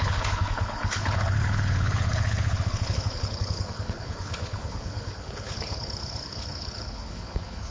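Motorcycle engine running, revving up about one and a half seconds in as the bike pulls away, then fading steadily as it rides off.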